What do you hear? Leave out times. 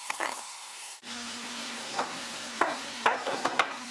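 Wooden boards and steel clamps knocking, clicking and rattling as they are handled during a board glue-up. Behind them runs a steady workshop hum and hiss whose pitch jumps abruptly several times where short clips are spliced together.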